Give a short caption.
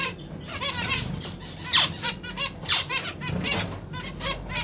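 A flock of caged zebra finches calling constantly, many short calls overlapping.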